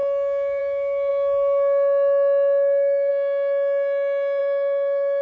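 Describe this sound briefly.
Pole-mounted outdoor tornado warning siren with a rotating horn, sounding one steady tone that does not rise or fall in pitch.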